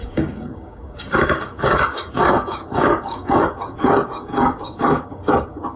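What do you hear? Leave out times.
Fabric shears snipping through folded denim.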